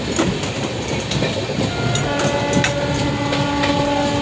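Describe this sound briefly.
Moving passenger train: a steady rumble of the coaches on the track, with occasional sharp clicks of wheels over rail joints.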